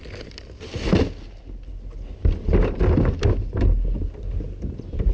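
Empty plastic wheeled garbage cart being handled: a sharp thump about a second in, then a cluster of hollow knocks and thumps, over a low rumble.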